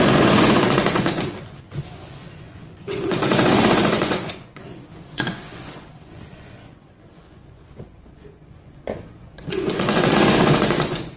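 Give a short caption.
Domestic straight-stitch sewing machine running in several stretches with pauses between, sewing a seam along a neckline.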